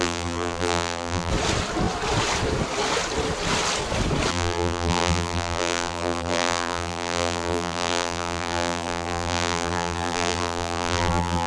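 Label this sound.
wading footsteps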